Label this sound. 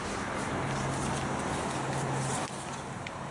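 car tailgate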